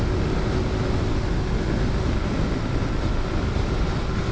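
Suzuki Address 110 scooter's single-cylinder engine running at a steady speed, a steady engine note under heavy wind rush on the microphone.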